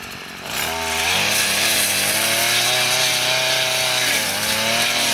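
Brush cutter fitted with a three-lobed blade, its small engine running at high revs while mowing tall grass. It comes up loud about half a second in, holds a steady high pitch, dips briefly past the middle and picks up again.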